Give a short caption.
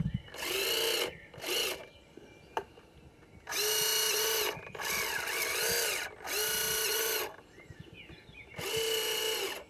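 Small electric motors turning the rotating bait hoppers of a homemade remote-control bait boat.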